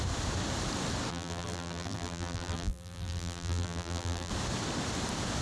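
Wind rushing and buffeting the camcorder's microphone in a steady low rumble. The sound drops out abruptly about two and a half seconds in and comes back within a second, as at a cut in the tape.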